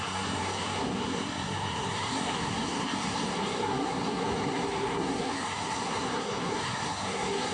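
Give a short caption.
2001 New Holland LS170 skid steer's four-cylinder turbo diesel running steadily under load as the loader works a gravel pile.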